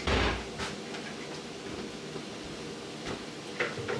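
A single sharp knock with a low thud about a third of a second in, as of something set down hard at the stove, followed by quiet kitchen noise with a few light clicks.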